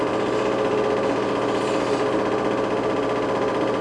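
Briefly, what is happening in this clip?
Film projector running.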